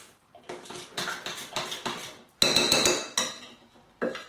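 Spoon stirring and scraping partly melted chocolate around a bowl, then a few sharp clinks against the bowl about two seconds in and another hard knock near the end, each ringing briefly.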